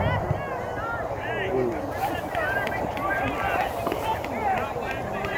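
Distant, overlapping shouts and chatter from youth soccer players and sideline spectators carrying across an open field, with no single voice clear.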